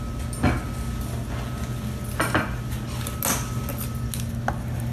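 Half a dozen separate sharp metal clicks and clacks from kitchen shears and a knife working on a whole grouper on a wooden cutting board. The loudest comes about three and a half seconds in, over a faint steady hum.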